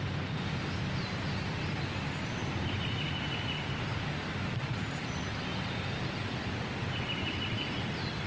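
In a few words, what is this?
songbird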